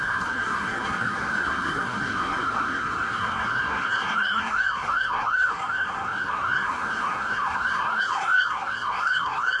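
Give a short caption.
London Fire Brigade fire engines turning out.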